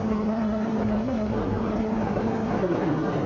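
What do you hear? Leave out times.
Loud wind rush on the microphone of a phone riding aboard a flying RC model airplane, over the steady hum of the plane's motor and propeller.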